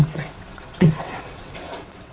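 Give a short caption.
Spatula stirring cream into chicken pieces in a frying pan: a handful of short scrapes and taps against the pan.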